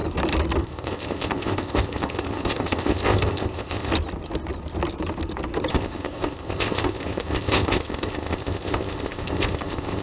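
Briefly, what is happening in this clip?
Tramper off-road mobility scooter climbing a steep stony track: its electric motor hums steadily under load while the tyres crackle and click over loose stones. Wind rumbles on the microphone.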